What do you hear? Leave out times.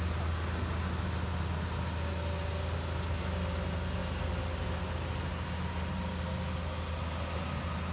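Hitachi ZAXIS 200 crawler excavator's diesel engine running steadily at an even pitch.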